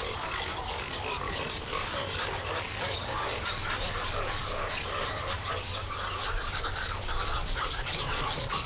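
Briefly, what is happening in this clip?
Continuous mixed calling from a nesting waterbird colony of egrets, roseate spoonbills and cormorants.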